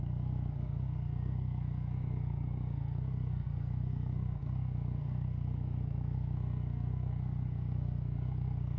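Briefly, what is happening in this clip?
Motorcycle engine running at a steady low note, without revving up or down.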